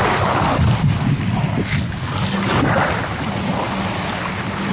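Small sea waves washing over a pebble shore as someone wades in. It comes as two swells of splashing hiss, about a second in and around three seconds, with wind rumbling on the microphone underneath.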